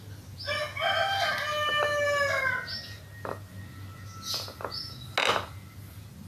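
A rooster crowing: one long call of about two seconds. Near the end comes a single short, sharp click, the loudest sound.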